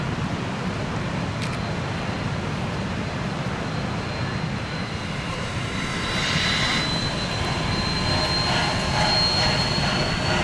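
Narrow-gauge train rolling along: a steady rumble and hiss, with a thin high-pitched squeal that comes in about halfway through and holds, creeping slightly up in pitch.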